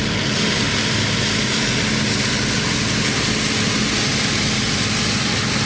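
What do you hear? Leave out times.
Combine harvesters running steadily under load while harvesting, engine and threshing machinery making a constant drone with a steady hum.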